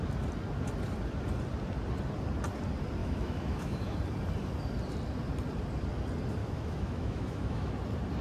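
Outdoor city-park ambience: a steady low rumble of distant city traffic, with a few faint, brief bird chirps and occasional light ticks.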